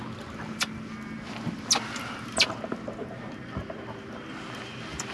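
Boat's outboard motor running steadily at trolling speed, with wind and water noise and a few sharp clicks scattered through.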